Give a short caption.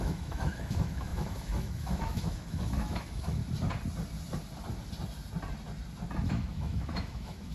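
GWR Large Prairie 2-6-2 tank engine 4144 steaming past with a coach: hissing steam and exhaust over the rumble of the train and a run of irregular clicks and clanks from wheels on rail joints.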